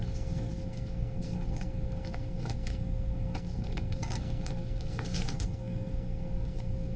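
Trading-card pack wrapper being torn open and handled: scattered light crinkles and clicks of the plastic wrapper and cards, over a faint steady hum.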